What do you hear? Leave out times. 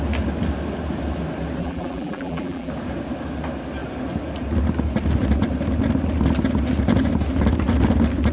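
Bicycle and action camera rattling and rumbling as they roll over paving stones, the jolts of the rough surface shaking the camera.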